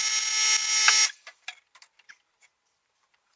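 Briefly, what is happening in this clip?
Gravity-feed spray gun spraying paint: two long spells of steady air hiss with a whistling note in it.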